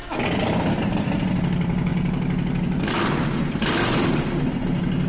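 A motorcycle engine catches and idles with a steady low beat, revved once briefly about two and a half seconds in.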